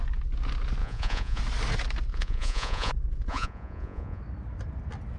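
Fabric delivery bags being handled and repacked: dense rustling and scraping with a zipper-like rasp, over a steady low hum. About three seconds in it cuts off sharply to quieter outdoor ambience with a few faint clicks.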